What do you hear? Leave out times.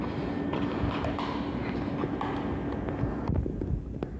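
Close handling of a plastic box on the lap, heard as light clicks and rubbing.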